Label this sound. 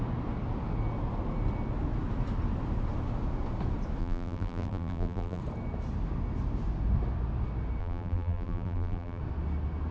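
traffic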